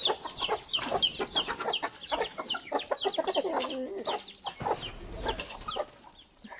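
A flock of chickens clucking and calling, many short calls overlapping, busiest at first and thinning out towards the end.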